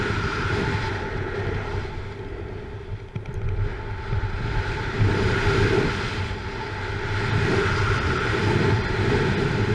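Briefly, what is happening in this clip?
A snowboard slides and carves over packed, groomed snow while wind rushes over the microphone.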